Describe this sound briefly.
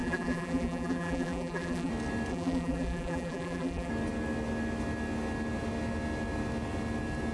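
Airbus A320's IAE V2527-A5 turbofan engine heard inside the cabin during the climb after takeoff. It is a loud, steady drone with a strong low hum and a fainter high whine over a broad rumble.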